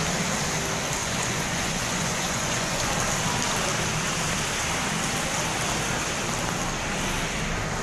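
Steady rushing noise like rain or falling water, easing slightly near the end.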